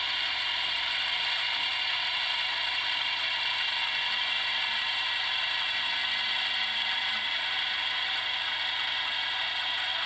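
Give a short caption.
Dynamic balancing machine spinning a Ducati M900 crankshaft and flywheel on its belt drive for a balance measurement.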